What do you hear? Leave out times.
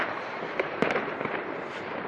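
Many fireworks going off at once: a dense, unbroken run of bangs and crackling.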